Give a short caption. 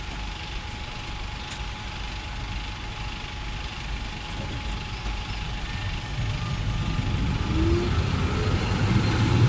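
Slow traffic of small billboard trucks and cars driving past, with engines running and a steady low rumble.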